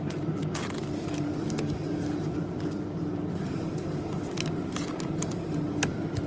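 Trading cards and packs being handled: scattered sharp clicks and scrapes over a steady low hum.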